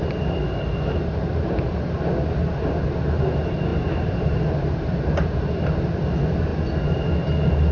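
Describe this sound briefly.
New MBTA Red Line subway car running through the tunnel, heard from inside: a steady low rumble of wheels on rail.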